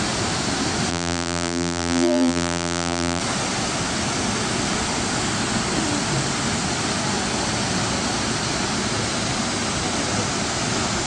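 Cascade Falls, a tall waterfall plunging into a pool, giving a steady, even rush of falling water. One short pitched call rises above it about two seconds in.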